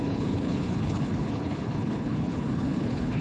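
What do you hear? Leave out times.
Car engine and tyre road noise heard from inside the cabin while driving.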